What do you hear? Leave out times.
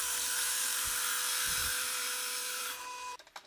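Bench drill press running with a hole saw cutting through plywood: a rasping cut over the motor's steady hum, in two long passes with a short pause between them as the next circle is lined up.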